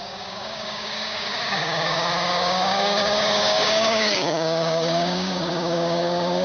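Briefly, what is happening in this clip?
Rally cars driven flat out on a dirt stage, engines climbing through the revs and stepping down at each upshift, over and over. The engine noise swells and fades with several passes.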